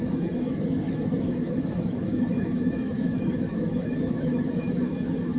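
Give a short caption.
Pet grooming dryer running steadily: an even rush of blown air with a constant hum.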